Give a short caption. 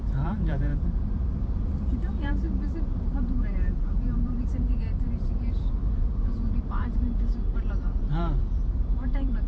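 Steady low rumble of a car's engine and tyres heard from inside the cabin while driving, with a few brief snatches of quiet talk.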